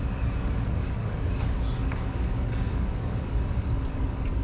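Steady low rumble of a large Engineered Air make-up air unit running with its blowers on and cooling disabled, with a few faint clicks.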